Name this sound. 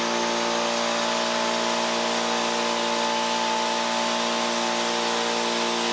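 air compressor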